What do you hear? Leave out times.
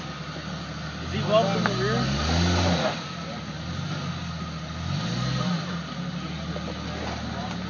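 Jeep Cherokee XJ engine revving again and again under load as it tries to climb a muddy creek-bed ledge.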